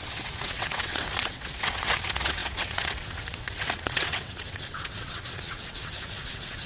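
Clear plastic bag crinkling in the hands as it is opened and tipped over a metal cup, a busy run of small crackles that is densest in the first half.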